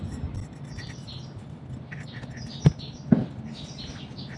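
Two sharp knocks about half a second apart, about three seconds in, as the metal bearing packer and the trailer wheel hub are handled on the workbench, with faint bird chirps throughout.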